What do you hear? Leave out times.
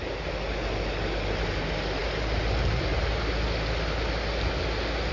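Steady rushing of flowing creek water, with wind buffeting the microphone.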